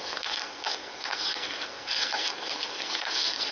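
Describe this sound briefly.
A sheet of paper being folded and creased by hand: quiet, irregular crisp rustles and sharp little clicks and crackles as the fingers press and slide along the folds.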